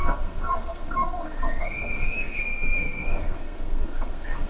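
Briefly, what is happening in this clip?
Bull elk bugling: short grunting notes.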